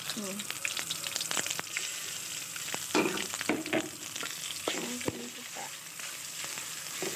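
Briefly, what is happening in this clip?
Shallots, spice paste and shredded chicken sizzling in hot oil in a stainless-steel wok, stirred with a metal spatula that scrapes and clinks against the pan again and again.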